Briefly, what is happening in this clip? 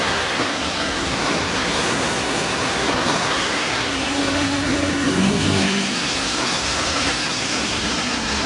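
Street trams and road traffic: an articulated V3A tram rolls along the rails with wheels clattering over track joints, while cars pass on the wet road.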